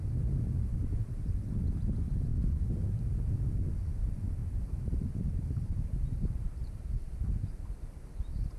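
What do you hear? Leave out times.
Wind buffeting the camera microphone.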